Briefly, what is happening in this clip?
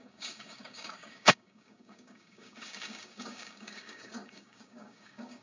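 Four-week-old Irish setter puppies nursing from their mother: faint suckling and shuffling sounds.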